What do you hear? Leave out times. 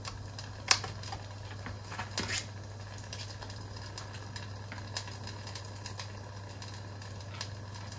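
Scattered light clicks and taps over a steady low hum.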